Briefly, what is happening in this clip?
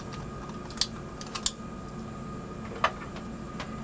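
Airbus A320 cockpit ambience.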